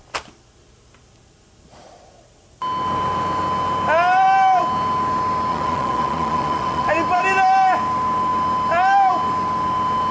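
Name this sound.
groan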